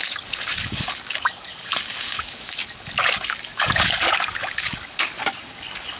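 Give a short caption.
Clumps of weeds and dry grass being torn out of shallow muddy water by hand.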